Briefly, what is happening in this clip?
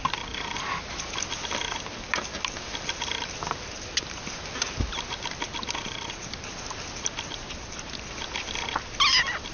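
Three-week-old Siamese kittens mewing.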